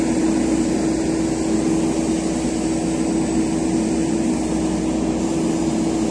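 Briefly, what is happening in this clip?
JCB backhoe loader's diesel engine running steadily at high revs under load as it tows a stuck pickup truck out by a rope, a constant engine drone with a strong steady hum.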